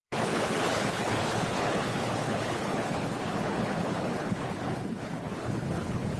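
Ocean surf breaking with wind buffeting the microphone, a steady rushing noise that cuts in suddenly about half a second in, after dead silence.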